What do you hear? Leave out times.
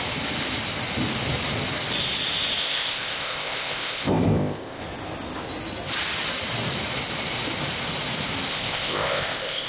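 Horbitek Thesys stretch-film wrapping machine running while wrapping a long package, a steady high hiss with a few dull clunks along the way.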